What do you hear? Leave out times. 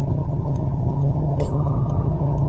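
Car driving, a steady low rumble of engine and road noise.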